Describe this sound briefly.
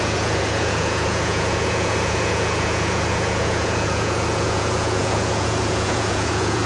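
Water-well drilling rig's heavy engine running steadily, with water gushing out of the drilled borehole.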